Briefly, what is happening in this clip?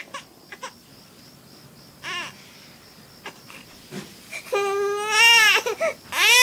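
An infant crying.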